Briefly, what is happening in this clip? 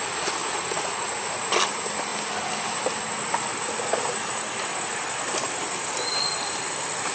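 Outdoor forest ambience: insects keep up a steady high-pitched drone.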